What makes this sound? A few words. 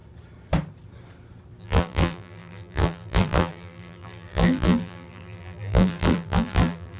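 punching bag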